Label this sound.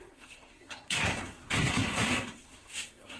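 food splashing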